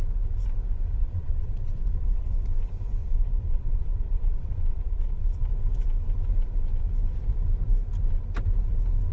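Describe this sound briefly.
Steady low rumble of a Ford EcoSport on the move, engine and road noise, with a few faint clicks.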